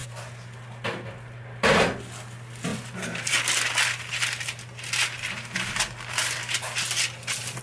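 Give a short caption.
A few separate knocks.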